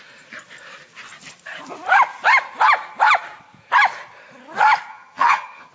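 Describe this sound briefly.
Pyrenean Shepherd dog barking.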